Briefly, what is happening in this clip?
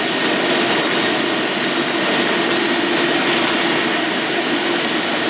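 Steady mechanical rushing noise with a faint constant hum, as of machinery or ventilation running in a commercial kitchen.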